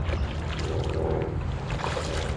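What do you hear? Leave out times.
Hooked trout thrashing and splashing at the water's surface.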